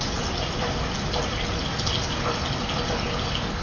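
Gasoline being poured from a plastic gas can into a fuel tank: a steady trickling, splashing hiss.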